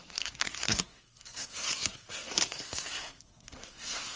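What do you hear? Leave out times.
A cardboard box being handled and opened: tape tearing and cardboard flaps crinkling and rustling, with irregular sharp clicks and knocks as the box is turned over.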